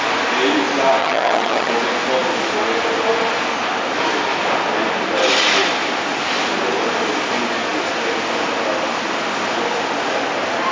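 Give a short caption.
Indistinct, muffled voices over a steady background hiss.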